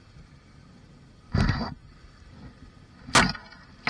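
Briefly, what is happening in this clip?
Motorcycle jolting over a rough stone-and-dirt track: a few sharp knocks and thumps over a faint steady background.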